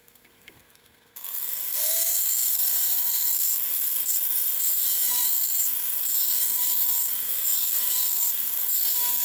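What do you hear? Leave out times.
Hand checkering tool cutting lines into a wooden 1911 grip panel.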